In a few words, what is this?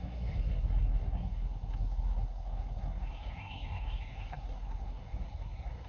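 animal calls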